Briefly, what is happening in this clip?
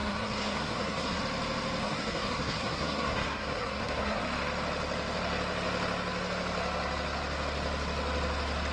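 International Harvester 484 low-profile tractor engine running steadily as the tractor is driven slowly, its note shifting a little in pitch several times.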